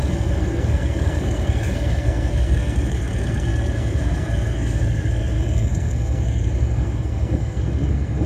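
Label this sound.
train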